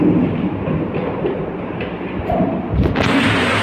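Wooden school desks shifting and scraping on a hard floor as a person climbs between them, with a heavy thump about three seconds in.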